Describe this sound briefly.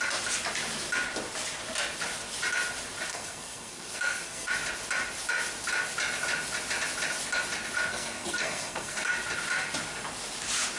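Whiteboard eraser rubbed back and forth across a whiteboard in quick, irregular strokes, each stroke a short squeaky rub.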